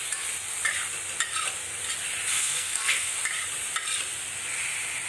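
Chicken breast pieces and tomato sizzling in a stainless steel wok while a metal spatula stirs them, scraping and clicking against the pan every half second or so over a steady frying hiss.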